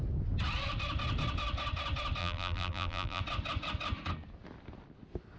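Electric starter cranking an Irbis snowmobile engine in a rapid, even rhythm for about three and a half seconds, then stopping suddenly. It is being cranked because the engine is reluctant to start in the frost.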